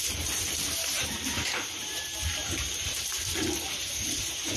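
Garden hose with a spray nozzle jetting water onto pigs and the wet concrete pen floor: a steady hiss and splatter of spray.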